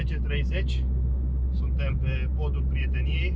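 Steady low drone inside the cabin of a Mitsubishi Lancer 1.6 petrol saloon cruising at highway speed: engine, tyre and road noise.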